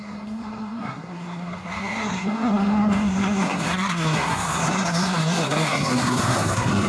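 Škoda Fabia R5 rally car's turbocharged four-cylinder engine at full race pace, growing louder as it approaches over the first few seconds, its note rising and dipping as the driver works the throttle and gears. Near the end it passes close as the car slides through the corner, with tyre noise over the engine.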